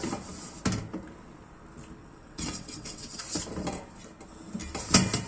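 Small bulgur meatballs dropped one at a time into a steel pot of hot water, with irregular soft plops and light knocks against the pot and tray. The loudest comes near the end.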